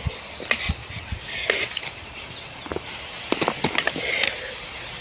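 A wooden ladle scraping and knocking against a clay pot as cooked fry is scooped out onto leaves. There are a few sharp knocks, about a second in, near two seconds and around four seconds in. Small birds chirp high and thin in the background.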